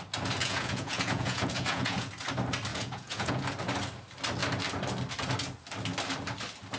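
Large black plastic barrel being dragged and turned on a concrete floor, a loud continuous scraping rumble broken by rapid small knocks.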